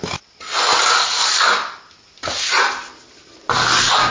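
Wooden screed stick scraping across damp sand-cement dry-pack mortar, cutting the mud down to level: two scraping strokes, broken by abrupt silent gaps.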